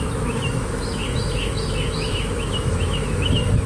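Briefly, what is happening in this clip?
Honey bees buzzing steadily around an open hive as its frames are worked.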